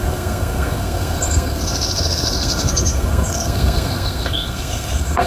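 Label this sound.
birds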